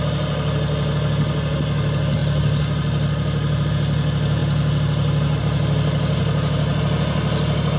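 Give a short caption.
Diesel tractor engine running steadily at an unchanging pitch.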